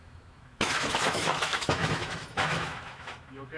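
Glass breaking: a sharp knock, then a sudden crash about half a second in, with pieces clattering and crackling for a couple of seconds before dying away.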